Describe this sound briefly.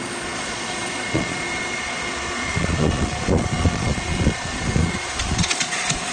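HCC 150A hydraulic metal-chip briquetting press running.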